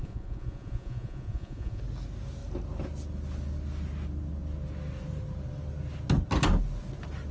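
A wooden cabin door being shut: two knocks about half a second apart, the second louder, over a steady low hum.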